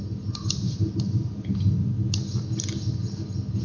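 Computer mouse clicking: several faint sharp clicks, some in quick pairs, as a colour material is applied to a wall in the software. A low steady hum runs underneath.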